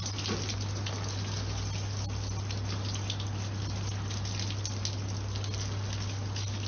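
Water from a garden hose spraying onto the leaves of a shrub: a steady hiss with many small spattering drips, over a steady low hum.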